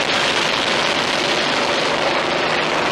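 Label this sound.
kart engine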